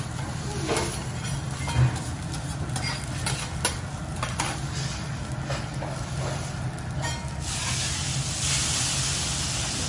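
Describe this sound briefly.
Fried rice sizzling on a steel teppanyaki griddle, with a few sharp clicks of metal spatulas against the plate.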